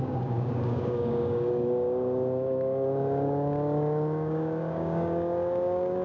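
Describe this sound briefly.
Ferrari 348's V8 engine heard from inside the cabin on a track.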